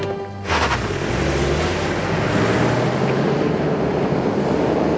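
An SUV's engine starts pulling hard about a second in, with a dense rush of tyre noise on the unpaved yard as the car drives away.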